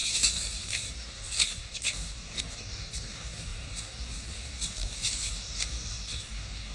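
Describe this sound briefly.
Blue whiptail lizard biting and chewing Turk's head cactus fruit: irregular sharp clicks and scrapes, a few at a time.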